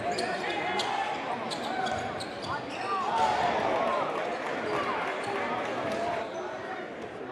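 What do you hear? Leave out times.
Live game sound in a gymnasium: a basketball bouncing on the hardwood court amid steady crowd chatter, echoing in the large hall.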